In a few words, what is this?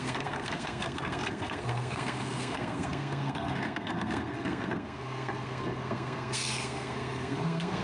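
garbage truck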